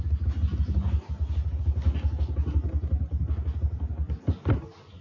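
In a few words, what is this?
engine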